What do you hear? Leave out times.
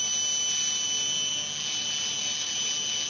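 1000 W handheld fiber laser welder welding steel plate.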